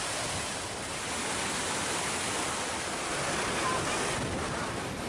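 Water overflowing an irrigation tank's spillway weir and pouring down the weir face: a steady, loud rush of falling water.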